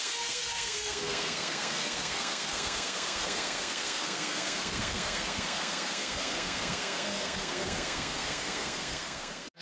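Steady rushing of falling water at the cave entrance, with low uneven rumbles beneath it; the hiss softens a little about a second in, and the sound cuts off suddenly at the end.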